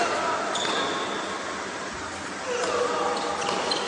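Tennis rally on an indoor hard court: several sharp racket strikes and ball bounces, with short sneaker squeaks on the court surface.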